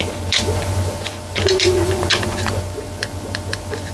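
Joystick switches clicking irregularly as a Commodore 64 game of Donkey Kong is played, with a faint held tone from the game for about a second midway.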